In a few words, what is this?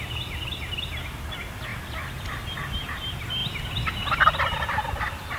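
wild turkey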